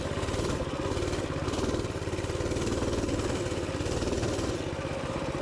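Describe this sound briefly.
Minibike's small single-cylinder engine running under throttle as it is ridden, the engine note rising and easing slightly.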